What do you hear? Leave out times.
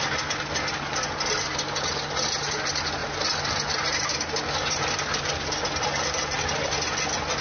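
Tube ice machine harvesting: a dense, continuous clatter of freshly released ice tubes dropping onto the ice pile in a stainless steel hopper.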